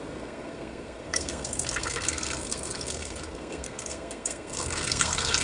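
Excess rinse water pouring and trickling off a cooking pot over its anti-spill rim, starting about one and a half seconds in and getting louder near the end.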